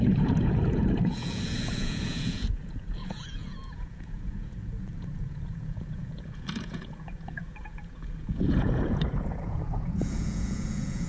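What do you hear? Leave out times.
Underwater sound through a camera housing on a descending dive.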